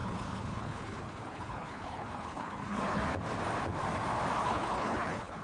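Space Shuttle Discovery's double sonic boom: about two and a half seconds in, two booms about half a second apart, and the sound swells for a couple of seconds before falling back. Steady traffic noise runs underneath.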